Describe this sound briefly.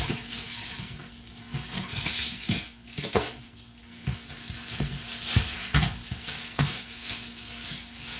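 Plastic wrapping crinkling and rustling as a new dish drying rack is unwrapped and handled, with scattered knocks and clatter from the rack's parts. A faint steady low hum runs underneath.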